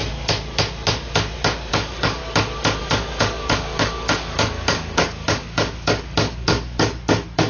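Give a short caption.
Claw hammer tapping in quick, light, even strikes along the edge of a glass pane in a wooden door sash, with the hammer head held flat against the glass to set the small fasteners that hold the new glass.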